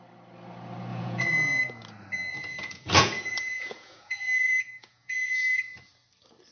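Microwave oven finishing its cycle: the running hum stops about one and a half seconds in and sinks in pitch as it spins down, then about five short, high end-of-cycle beeps sound roughly once a second. A sharp click cuts in midway, and there is some clattering near the end.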